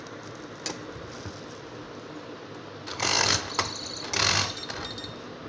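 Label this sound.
door lock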